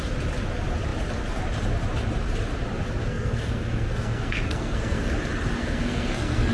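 Night street ambience: a steady low rumble of traffic, with a car engine humming close by for a moment near the end.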